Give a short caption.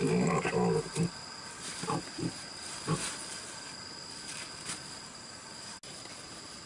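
A piglet grunting.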